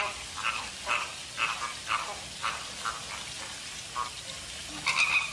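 A flock of American flamingos calling: short calls follow one another about twice a second for the first three seconds, then thin out, with a louder call about five seconds in.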